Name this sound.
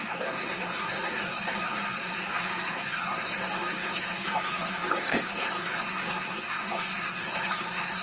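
aquarium filter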